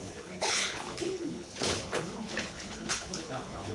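Classroom background of students talking quietly among themselves, broken by several sharp knocks and paper sounds as slips are passed along the desks. The loudest knock comes about one and a half seconds in.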